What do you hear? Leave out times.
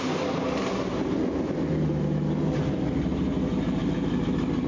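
Dodge Dakota pickup's engine starting through a newly fitted exhaust, with a 12-inch glass pack muffler and dual pipes out to chrome tips: a steady beep and a short crank.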